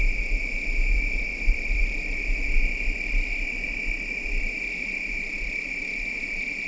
Nelson Dewey State Park - Evening chirps and trains
recorded at cart-in campsite D on my Olympus LS-10S